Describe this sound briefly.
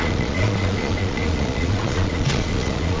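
Steady hum of kitchen equipment.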